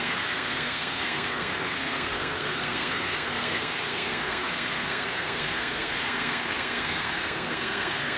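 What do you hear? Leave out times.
Steam cleaner's brush-head wand hissing as it jets steam onto travertine shower tile.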